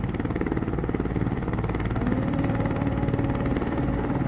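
Helicopter running, its rotor beating rapidly and evenly, with a steady hum joining about halfway through.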